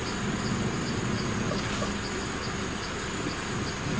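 Forest insects, crickets or cicadas, droning: a steady high-pitched buzz with a fainter chirp repeating about twice a second.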